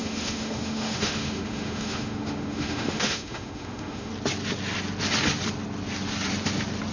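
A hammer striking and ripping apart a white lamp shade: scattered knocks and tearing rasps, the loudest a single sharp hit about three seconds in, over a steady low hum.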